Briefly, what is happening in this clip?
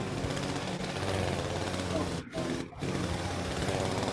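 Gasoline chainsaw running steadily while it is juggled.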